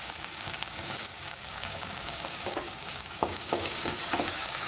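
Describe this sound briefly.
Sliced onion, green chillies and curry leaves sizzling in hot oil in a kadai, stirred with a spatula that knocks and scrapes against the pan.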